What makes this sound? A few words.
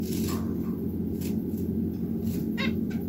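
finch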